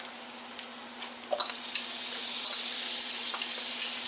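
Diced onions sizzling in butter in a stainless steel skillet, the sizzle growing louder about two seconds in. A few light knocks of a utensil against the pan come before that.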